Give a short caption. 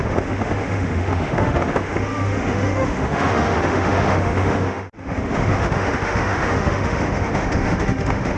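Jet boat running at speed: rushing water and wind buffeting the microphone over the engine's steady low hum.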